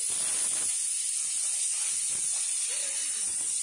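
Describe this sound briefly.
Loud, steady air hiss at a rubber or silicone compression-molding press.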